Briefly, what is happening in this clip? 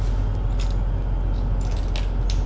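A steady low mechanical rumble, with scattered light metallic clinks as the camshaft bearing caps are lifted off and handled.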